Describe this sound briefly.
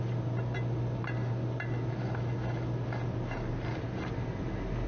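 Cake-decorating sounds.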